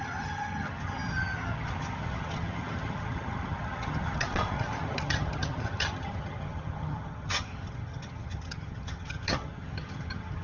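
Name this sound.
rooster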